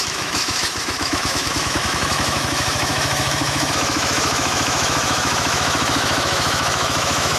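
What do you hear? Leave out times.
Single-cylinder diesel engine of a Kentavr MB 1010DE-6 walk-behind tractor running steadily under load while pulling a vibrating riddle potato digger through dry soil.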